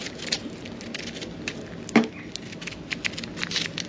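Cooking fire crackling, with irregular sharp pops over a steady low hum, and one louder knock about two seconds in.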